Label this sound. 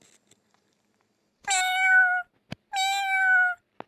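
cat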